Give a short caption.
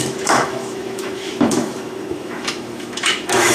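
Knocks and clinks of a measuring cup and spatula against a stainless steel mixing bowl as shortening is scraped in.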